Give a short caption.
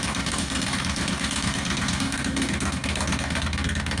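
Harley-Davidson Twin Cam 88 V-twin of a 2002 Road King Classic being started.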